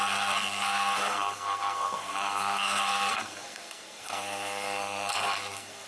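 A 100 W electric soldering gun buzzing with a steady mains hum while its trigger is held, heating the solder joints to desolder a capacitor from a circuit board. The buzz breaks off for under a second about midway, comes back, and stops a little before the end.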